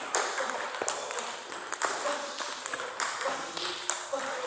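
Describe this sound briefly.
Table tennis balls being struck by paddles and bouncing on the table in quick succession during practice hitting, a steady stream of sharp clicks with brief lulls a few times.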